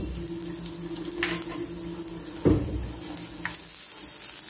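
Cumin seeds, garlic, green chillies and curry leaves sizzling in hot oil in a pan as the tempering is stirred, with two knocks against the pan, one at the start and one just past halfway.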